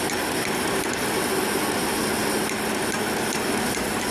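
Pulse EDM sparking under dielectric oil, with irregular sharp clicks a few times a second over a steady low hum. The erosion is DC-arcing, a poor spark pattern.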